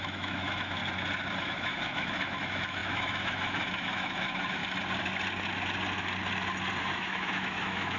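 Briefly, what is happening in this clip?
Kubota DC-70 Plus rice combine harvester running as it cuts the crop.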